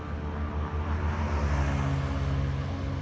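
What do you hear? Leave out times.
Urban street traffic with motor vehicles passing.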